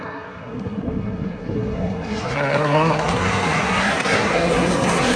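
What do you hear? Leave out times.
Modified race cars lapping a circuit, engines revving hard and accelerating past. The pitch climbs and drops back at each upshift.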